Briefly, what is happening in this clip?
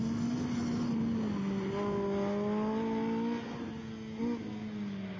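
Lotus Elise's swapped-in Honda K20A four-cylinder engine running hard, its note climbing under acceleration and dropping back again and again through gear changes and braking. Tyres squeal at times through the corners.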